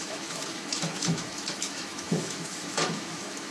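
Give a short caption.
Wet hands working in a stainless-steel vat of whey, with splashing and dripping liquid as cheesecloth is folded over cheese curd in a submerged mold. There are scattered small splashes and clicks throughout.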